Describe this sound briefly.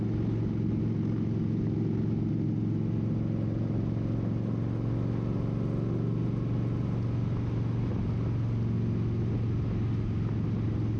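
Cruiser motorcycle engine running steadily at highway speed, heard from on the bike, under a steady rush of wind noise.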